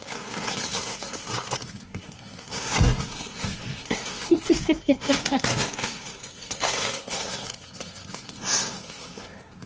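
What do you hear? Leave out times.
Crinkling and rustling of a clear plastic sleeve as a rolled diamond-painting canvas is worked back into it.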